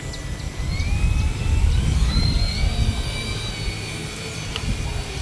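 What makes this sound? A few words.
motor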